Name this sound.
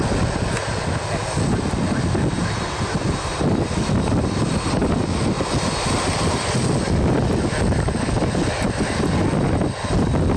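jet engine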